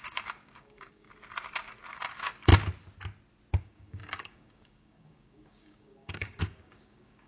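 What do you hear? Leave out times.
3x3 speed cube being turned very fast.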